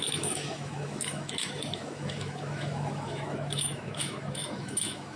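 Scattered light metallic clicks and ticks as a threaded fitting is turned by hand at the end of a Cricket PCP air rifle's air tube, the strongest click at the very start. A faint steady low hum runs underneath.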